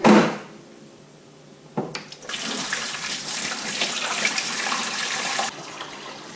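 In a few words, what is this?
water pouring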